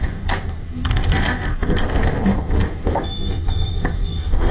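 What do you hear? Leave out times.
Handling noise of a handheld camera being carried.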